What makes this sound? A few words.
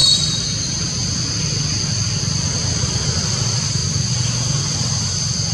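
insects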